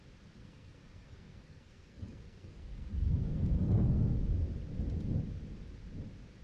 Berlin Bürknerstr., backyard window - Hinterhof / backyard ambience /w thunderstorm
11:25 Berlin Bürknerstr., backyard window, short early autumn thunderstorm and rain
(remote microphone: AOM5024HDR | RasPi Zero /w IQAudio Zero | 4G modem
Berlin, Germany, 29 September